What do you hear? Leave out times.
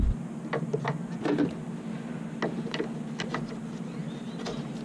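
Scattered light plastic clicks and knocks as a spill-free funnel is handled and fitted to the radiator filler neck.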